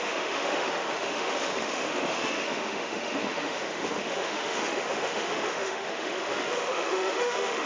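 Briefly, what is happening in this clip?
Freight cars of a passing CSX manifest train, mostly tank cars and boxcars, rolling by: a loud, steady noise of steel wheels on rail.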